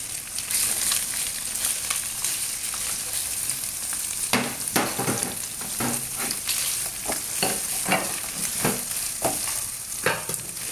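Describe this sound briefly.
Sliced meat frying in hot oil in a nonstick pan with egg and aromatics.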